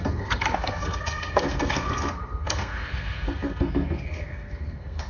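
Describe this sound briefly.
Cockatiels shuffling and pecking inside a wooden nest box: irregular clicks and scratches.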